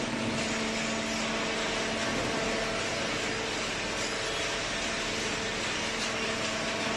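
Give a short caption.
Horizontal hydraulic cardboard baler plant running, with its motor, pump and feed conveyor making a steady whirring noise and a constant hum under it.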